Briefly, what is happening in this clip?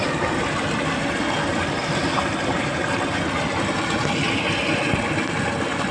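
Steady, even outdoor background noise, like a distant engine or wind.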